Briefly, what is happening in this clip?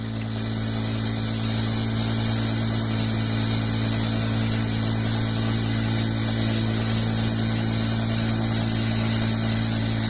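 Honda CD 70's single-cylinder four-stroke engine running at a steady speed while driving a tubewell water pump.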